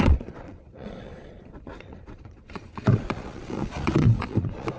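A single click, then a pause, then a run of plastic knocks and clunks from hands working the small auxiliary battery back into its clip holder behind a car's glove box.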